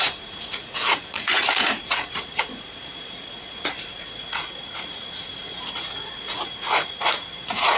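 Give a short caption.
Short clicks, taps and scrapes of kitchen handling.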